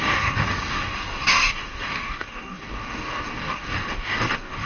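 Fishing charter boat at sea: steady low rumble of its motor with wind on the microphone, a short hiss about one and a half seconds in and a sharp click near the end.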